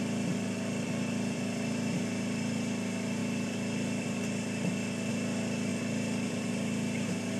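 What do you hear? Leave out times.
Small riding lawn tractor's engine idling steadily.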